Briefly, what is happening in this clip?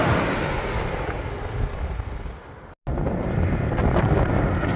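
A coach bus passing close by on a highway, its engine and tyre noise swelling and fading, with wind buffeting the microphone.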